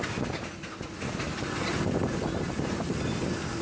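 Steam road roller driving past on a tarmac road, its steam engine working and its heavy iron rolls and wheels rolling, with a steady mechanical clatter.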